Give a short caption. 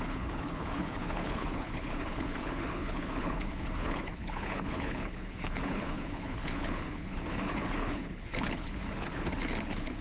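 Mountain bike descending a dirt trail at speed: wind buffeting the microphone over steady tyre and trail noise, with frequent small knocks and rattles from the bike.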